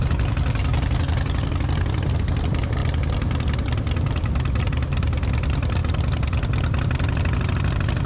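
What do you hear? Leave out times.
Motorcycle engine idling with a steady low rumble.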